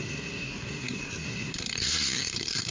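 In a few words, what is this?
reel clicker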